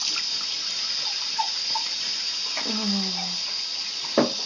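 Water running steadily from a sink tap. A short low voice sound comes about three seconds in, and a single sharp knock near the end.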